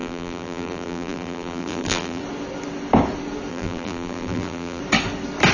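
Kitchen knife chopping through cooked sausages onto a wooden cutting board: four sharp knocks, unevenly spaced, over a faint steady hum.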